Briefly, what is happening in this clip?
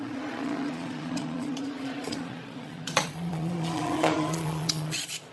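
A power tool running in stretches, its pitch shifting as it works an alternator mounting bolt loose, with a few knocks.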